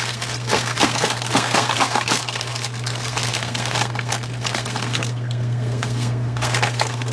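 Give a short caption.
Crinkling and crackling of the cellophane-windowed box of Peeps marshmallow chicks being handled and opened.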